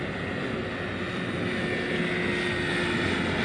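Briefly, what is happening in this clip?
Electric-powered large-scale Bell 429 model helicopter in flight.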